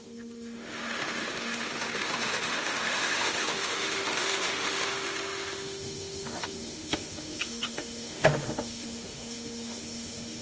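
Rena BioCube 50 aquarium's built-in pump running with a steady hum while water rushes and gurgles through the rear filter chamber for several seconds, then settles. A few sharp clicks follow, the loudest about eight seconds in.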